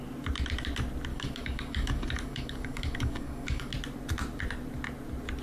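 Typing on an NK65 Entry Edition 65% mechanical keyboard fitted with lubed and filmed Durock L2 linear switches: an uneven stream of short, sharp keystroke clacks, a few a second.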